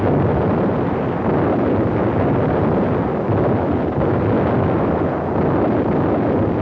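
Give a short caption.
Artillery shellfire and shell explosions merging into one dense, unbroken din of a heavy bombardment, with no single blast standing out.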